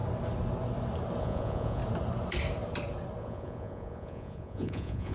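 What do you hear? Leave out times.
Wall-mounted heating unit's fan running with a steady hum.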